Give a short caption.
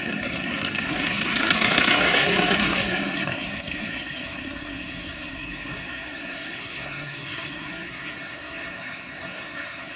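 Steady multi-toned whine of a quadcopter drone's propellers hovering and flying.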